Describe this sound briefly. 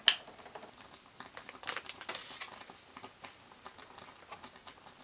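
Metal spoon clinking and scraping against a small ceramic bowl as persimmon pulp and gochujang are stirred together.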